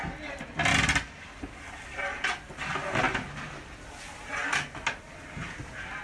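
A stirring paddle scraping and knocking against a large metal cooking pot as a big batch of food is stirred over a wood fire, in irregular strokes.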